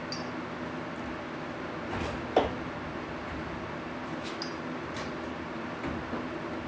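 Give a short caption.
Scattered clicks, light metallic clinks and knocks of hands working on parts in a car's engine bay.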